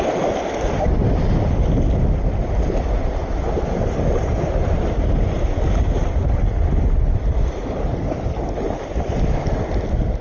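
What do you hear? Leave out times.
Gusty wind buffeting the microphone, a low rumble that swells and eases, over waves splashing against a concrete seawall.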